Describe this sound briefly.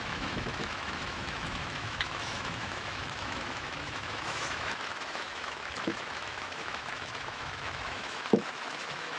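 Steady rain pattering on the hut's roof, with a few short knocks.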